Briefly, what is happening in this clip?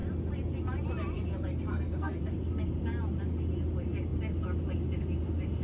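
Steady low drone of a jet airliner's engines and airflow, heard inside the passenger cabin, with indistinct voices talking over it throughout.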